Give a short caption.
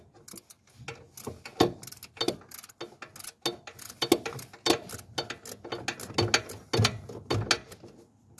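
Ratchet wrench clicking in irregular runs of short strokes, working a bolt during starter motor removal.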